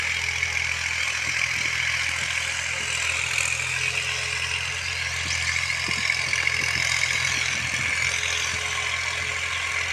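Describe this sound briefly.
Farm tractor's diesel engine running steadily, a low even engine note with a thin higher whine over it.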